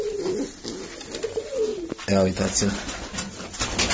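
Domestic pigeons cooing, a wavering rolling coo through the first couple of seconds.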